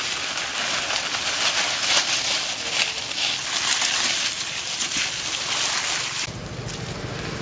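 Dry fallen leaves crackling and rustling under footsteps through leaf litter. About six seconds in this stops abruptly and a steady low hum takes over.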